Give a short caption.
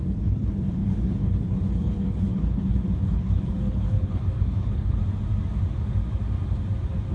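Cabin noise inside an Embraer 175 regional jet taxiing: a steady low rumble from its GE CF34 turbofan engines and airframe, with a faint steady engine whine above it.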